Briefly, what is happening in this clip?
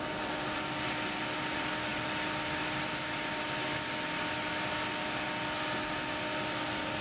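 Sawmill band saw headrig and its log carriage machinery running: a loud, steady mechanical drone with a few constant hum tones.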